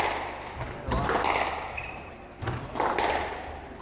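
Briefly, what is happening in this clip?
Squash rally.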